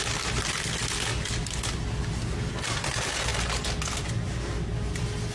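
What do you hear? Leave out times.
Baking parchment crackling and crinkling as it is peeled down from the sides of a marble loaf cake.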